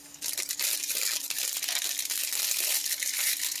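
Plastic cracker wrapper crinkling as it is handled, a dense crackle lasting about three seconds.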